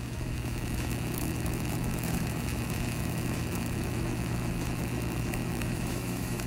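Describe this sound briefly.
Tesla candle's plasma flame running steadily: a low hum under a faint hiss and crackle.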